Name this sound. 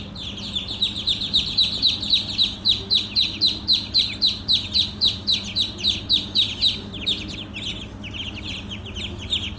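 duckling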